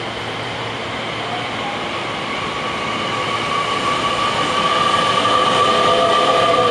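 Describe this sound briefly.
Nishitetsu 3000 series electric train pulling out and accelerating past the platform. Its inverter-driven traction motors whine in several tones that rise steadily in pitch.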